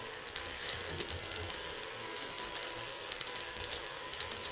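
Typing on a computer keyboard: irregular runs of quick key clicks, over a steady background hiss.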